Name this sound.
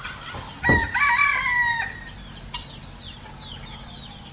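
rooster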